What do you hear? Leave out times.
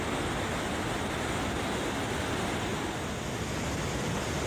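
Fast mountain river rushing through rapids and a narrow rock gorge.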